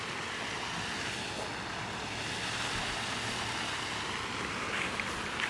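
Steady outdoor noise of wind and water lapping at the lake's edge, with a few faint short ticks near the end.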